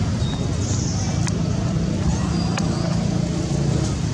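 Outdoor ambience: a steady low rumble with faint high chirps, and two sharp clicks, about one and a half seconds in and again near three seconds.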